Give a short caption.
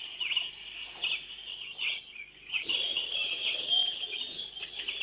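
A dense chorus of small birds chirping and twittering continuously, many short calls overlapping.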